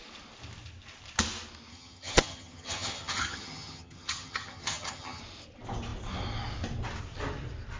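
Scattered clicks and knocks inside a bare metal shipping-container room, with one sharp crack about two seconds in. A steady low rumble sets in about five and a half seconds in.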